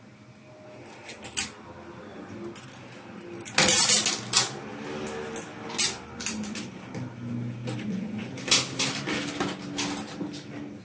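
A plastic-wrapped CD case being handled: short crinkles and scrapes of thin plastic film and light taps on the case, loudest in a burst of crinkling about three and a half seconds in.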